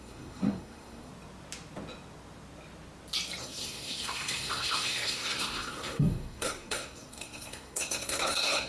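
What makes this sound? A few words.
pouring liquid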